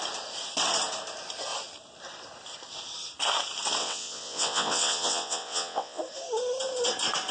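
Sharp clicks and rattles of a wire dog crate and rustling of pine-shaving bedding as a white rooster moves about inside it. Near the end the rooster makes a short, low, wavering vocalisation.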